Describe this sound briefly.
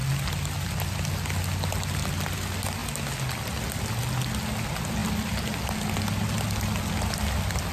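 Rain pattering and dripping onto wet fallen leaves in a forest, a steady hiss dotted with sharper individual drops.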